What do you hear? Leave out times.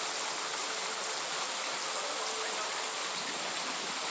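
Rain falling steadily, an even hiss throughout.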